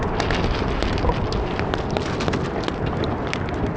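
Wood campfire burning, crackling with irregular sharp pops over a steady low noise; the loudest pop comes about three seconds in.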